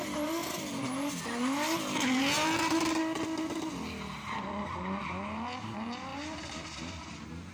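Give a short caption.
Car engine revved hard over and over.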